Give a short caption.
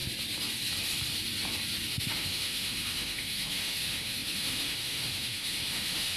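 A cat lapping and licking a soft, wet cereal paste off a plastic plate: faint, irregular small licking sounds over a steady hiss.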